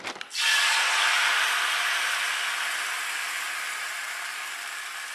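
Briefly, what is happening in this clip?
Thin rice-flour neer dosa batter hitting a hot, oiled iron dosa pan.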